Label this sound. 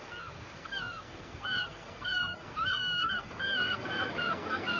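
surf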